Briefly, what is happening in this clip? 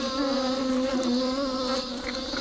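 A cluster of honeybees buzzing steadily inside a hollow tree trunk, a continuous low hum that wavers slightly in pitch.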